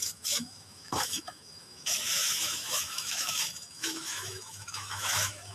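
Dry fallen leaves rustling and crackling faintly as they are handled and pushed about, with one sharp tap about a second in.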